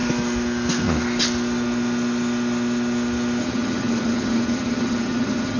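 Steady electrical buzz from an Autool LM706 refrigerant recovery machine switched to vacuum, with its vacuum pump never starting, a sign of the machine's fault. A faint click or two about a second in.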